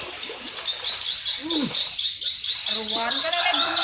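A bird chirping in a fast, even series of short high notes, about five a second, with voices briefly calling out near the end.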